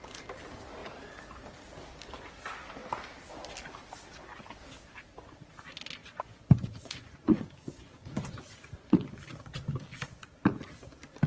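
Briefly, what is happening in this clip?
High-heeled shoes walking on a wooden floor.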